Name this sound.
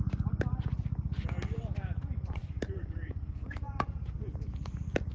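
pickleball paddle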